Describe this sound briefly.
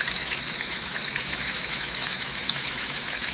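Semolina- and gram-flour-coated bombil (Bombay duck) fish frying in hot oil: a steady, dense sizzle.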